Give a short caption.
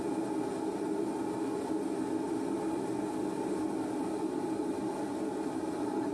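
Homemade three-burner propane forge, its black-pipe burners fed through MIG-tip gas jets, running with all three burners lit: a loud, steady roar.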